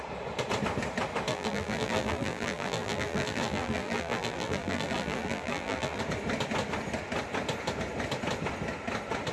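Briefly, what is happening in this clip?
Hyundai Rotem electric high-speed trainset passing at speed, a dense run of wheel clicks over the rail joints.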